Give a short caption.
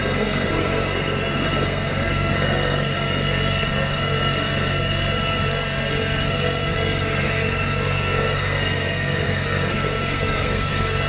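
Heavy transport helicopter heard from inside its cabin at the open cargo-hook hatch: a steady drone of engines and rotor with several steady high whining tones over it.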